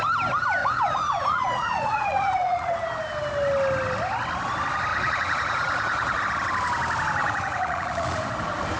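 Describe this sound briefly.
Police motorcycle sirens sounding together.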